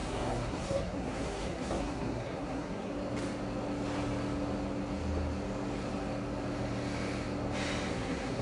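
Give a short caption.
Steady mechanical rumble with a constant low hum, of the kind heard riding in a vehicle or train.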